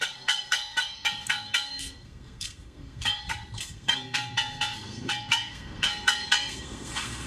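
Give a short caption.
A hand tool scraping the metal tube header of a radiator core: patches of steady rasping.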